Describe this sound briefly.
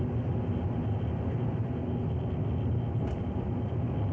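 Steady rumble of a vehicle travelling at speed, heard from inside.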